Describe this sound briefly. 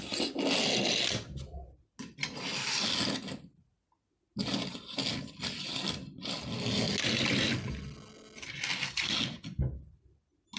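Small toy cars pushed back and forth on a table top: their wheels and bodies roll and scrape in short bursts with brief pauses, and there are a few sharp clicks as a car is knocked or set down.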